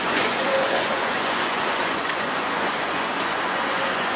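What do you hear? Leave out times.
Steady city street traffic noise.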